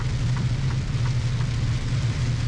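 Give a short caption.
Steady low drone of a truck's engine and tyres on a rain-wet motorway, heard from inside the cab, with a constant hiss of spray and rain over it.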